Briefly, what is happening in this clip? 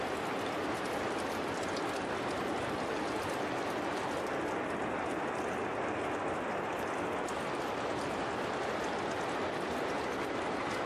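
Water dripping and trickling off a wet, moss-covered rock face: many drops pattering together as a steady wash of noise, with single drops ticking through it.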